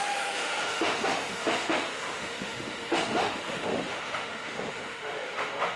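Kintetsu 80000 series Hinotori limited express train running past a station platform. A rush of wheel and rail noise fades as the last car goes by, leaving a string of wheel clacks over the rail joints that grow fainter.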